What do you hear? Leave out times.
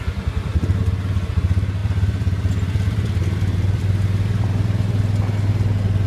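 A MAN concrete mixer truck's diesel engine running.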